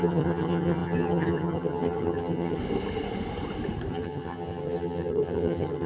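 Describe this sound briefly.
Scuba diver breathing through a regulator underwater.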